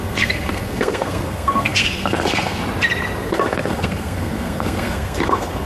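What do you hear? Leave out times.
Tennis rally on a hard court.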